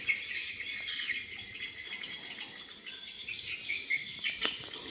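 Insects, mostly crickets, and birds chirping in a steady chorus, with a few sharp clicks near the end.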